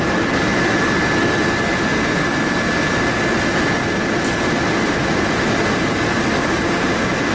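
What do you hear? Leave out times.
Paint spray booth's air handling running steadily, a loud even rush of moving air, with compressed air hissing through a spray gun as paint is sprayed.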